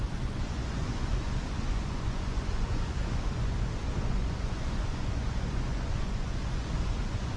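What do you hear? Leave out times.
La Fortuna waterfall pouring into its plunge pool: a loud, steady rush of falling and churning water.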